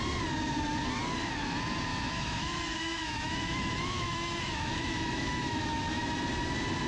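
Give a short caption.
Cinelog 35 cinewhoop FPV drone's brushless motors and ducted propellers whining steadily in flight, heard from on board. The pitch wavers slightly with throttle.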